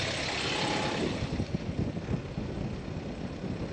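Low steady rumble with irregular buffeting, like wind on the microphone, on a sailboat's deck; the buffeting grows from about one and a half seconds in.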